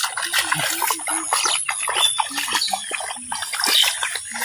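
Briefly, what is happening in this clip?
Bare feet sloshing and splashing through shallow muddy paddy water in irregular steps.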